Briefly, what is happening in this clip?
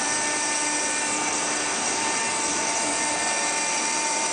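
Stone CNC router spindle carving a relief in marble with a water-cooled bit: a steady whine of the spindle over the continuous grinding hiss of the cutter in the stone.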